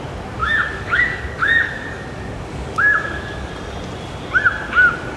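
A series of six short, high, whistle-like animal calls, spread over about five seconds. Each call rises and falls in pitch and then holds briefly. The last call is the loudest.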